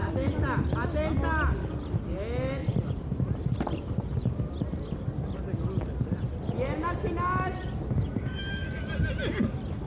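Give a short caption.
Hoofbeats of a horse cantering on sand arena footing.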